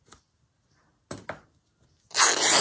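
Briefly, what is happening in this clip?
A few faint, scattered clicks of handling.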